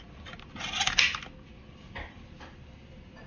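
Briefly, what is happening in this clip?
Shotgun action being handled: scattered sharp metallic clicks and clacks.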